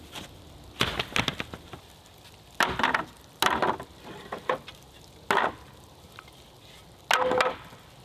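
Loose wooden pallet boards dropped one at a time onto a pile on a pallet, each landing with a short wooden clatter, about five times, a second or two apart.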